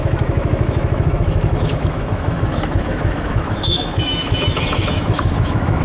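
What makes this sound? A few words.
motorcycle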